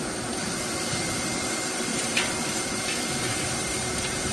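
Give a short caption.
Four shop vacuums running together, a steady rush of air with a faint whine, pulling suction through a 4-inch corrugated hose and a 55-gallon metal drum.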